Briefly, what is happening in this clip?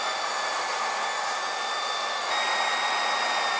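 Electric belt polisher running, its abrasive belt polishing the freshly ground journals of an L10 Cummins crankshaft turning in a crankshaft grinder.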